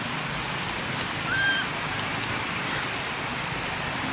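Outdoor forest ambience: a steady hiss with a few faint clicks, and one short, high, clear call, rising and then held, about one and a half seconds in.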